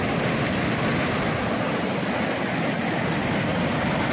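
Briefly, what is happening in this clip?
Lake surf breaking and washing over a rocky shoreline in a strong onshore wind, with wind buffeting the microphone.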